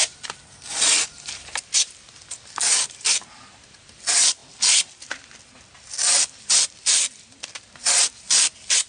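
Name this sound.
scraping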